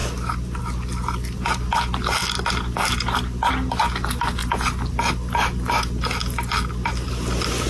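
Cat crunching dry kibble from a wooden dish: quick runs of crisp crunches and clicks, sparse at first and thickest through the middle, over a steady low hum.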